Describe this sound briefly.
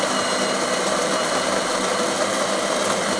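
Delonghi Dinamica Plus superautomatic's built-in stainless steel burr grinder running steadily, grinding a double dose of beans for a doppio.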